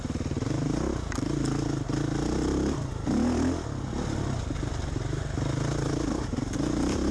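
Beta 430RRS single-cylinder four-stroke dirt bike engine revving up and falling back in repeated throttle surges while riding tight woods single-track, heard from a helmet camera. There are a few sharp clicks of clatter among the engine sound.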